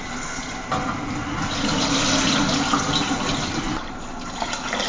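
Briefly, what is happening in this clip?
Water running from a kitchen tap while raw rice is washed in a bowl.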